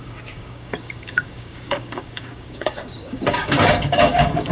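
Half-and-half poured into a ceramic mug of coffee, with light taps and clinks. A louder run of knocks and clinks of the mug on the granite counter comes near the end.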